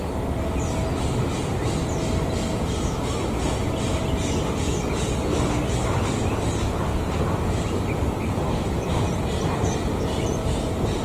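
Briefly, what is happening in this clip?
Diesel-electric locomotive's engine rumbling steadily as it rolls slowly in with a rake of passenger coaches. Short high bird chirps repeat over it.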